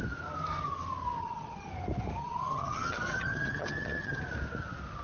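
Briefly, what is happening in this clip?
Emergency vehicle siren in a slow wail, its pitch rising and falling in long sweeps, about one and a half cycles, over a low background rumble with a few short knocks.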